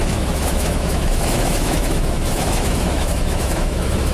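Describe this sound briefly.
Steady engine drone with road and wind noise inside the cab of a heavy vehicle cruising at speed on a highway.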